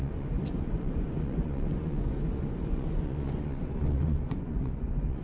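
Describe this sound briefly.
Car driving on wet city streets: a steady low rumble of engine and tyre noise.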